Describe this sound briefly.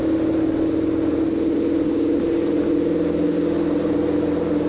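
Wake boat's inboard engine running under way while pulling a wakesurfer, over the rush of the wake.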